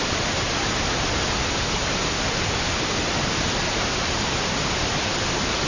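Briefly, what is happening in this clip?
Loud, steady static hiss like white noise, strongest in the treble, unchanging throughout with no other sound over it.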